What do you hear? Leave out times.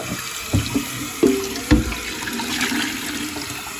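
Tap water running into a pot in the sink while burnt cheese is scraped off its bottom by hand.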